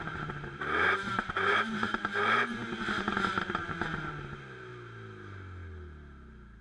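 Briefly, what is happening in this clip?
Renault Mégane RS Mk2's turbocharged four-cylinder through a Ligne Devil aftermarket exhaust, heard close at its twin centre tailpipes.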